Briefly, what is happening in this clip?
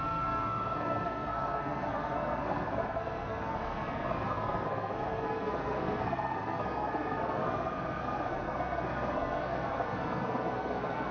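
Helicopter engine and rotor running steadily on the ground, heard from inside the cockpit.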